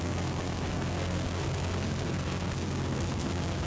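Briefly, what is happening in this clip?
Great Lakes biplane's piston engine and propeller droning steadily in cruise flight, with a constant rush of airflow, loud and unchanging.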